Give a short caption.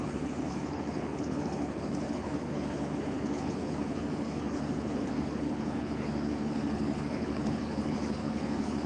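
Engines of a large passenger ship pulling away from the quay.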